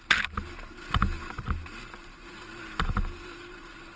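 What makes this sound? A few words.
ATV engine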